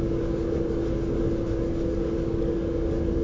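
A steady low hum over background hiss, with the faint scratch of a pen drawing a curve on paper.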